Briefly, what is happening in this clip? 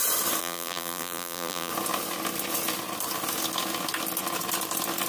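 Hulled mung beans being washed by hand in water in an aluminium pot.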